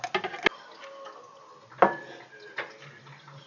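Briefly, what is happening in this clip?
Kitchen handling sounds: scattered clicks and knocks of containers being set down and handled.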